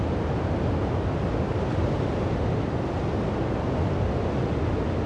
This is a recording of the beach near to Lancoyén. I used Sennheiser MS microphones (MKH8050 MKH30) and a Sound Devices 633.